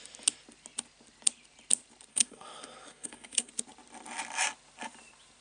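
Numbered metal wheels of an Abus 3406C combination cable lock being turned by hand, clicking irregularly as the dials step from position to position. A brief stretch of scraping and rubbing comes about four and a half seconds in as the fingers work the lock.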